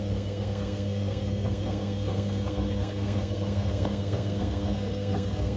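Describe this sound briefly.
Candy CS1292D3 washing machine turning its drum during a rinse: a steady motor hum with water and laundry sloshing in the drum.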